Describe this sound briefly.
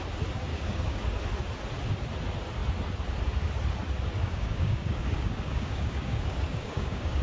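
Ocean surf washing in a steady, continuous rush, with wind rumbling on the microphone.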